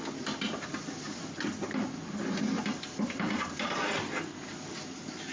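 Scattered light metallic clinks and scrapes as a rotisserie spit is hooked with its removal handle and lifted out of its supports in a SilverCrest countertop mini oven.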